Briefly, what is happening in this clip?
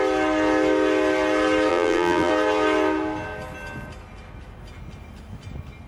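Diesel locomotive's air horn sounding a crossing warning as the train approaches: a long blast, a short one.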